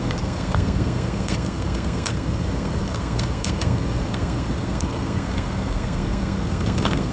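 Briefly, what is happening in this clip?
Chinchilla chewing dried food, faint, with a handful of short sharp crunches scattered through it over a low steady hum.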